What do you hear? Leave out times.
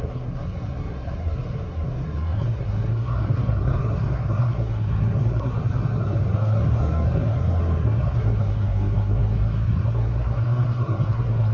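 Volvo B9TL double-decker bus heard from inside the passenger cabin while driving: the six-cylinder diesel engine's low drone, with a driveline whine that rises and falls in pitch several times as the bus accelerates and changes gear.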